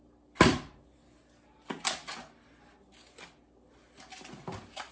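A plastic food-grade bucket set down hard on a counter with one loud thump, then a few smaller knocks and light rustling of things being handled.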